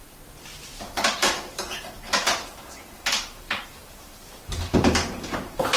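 Key turning in a door lock, a few sharp metallic clicks spaced about a second apart, then a dull thump and a loud click of the handle and latch as the door is pulled open near the end.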